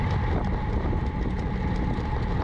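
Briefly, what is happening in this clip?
Steady riding noise of a road bicycle in motion: a continuous low rumble and rushing noise, with a constant thin whine running through it.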